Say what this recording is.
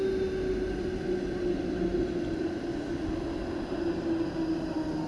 Sound effects > Vehicles
A tram slowing by in Tampere, Finland. Recorded with OnePlus Nord 4.
tram, transport, vehicle